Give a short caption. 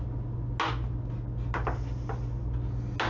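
A hard plastic bucket lid being handled and worked, giving a few sharp knocks and clacks.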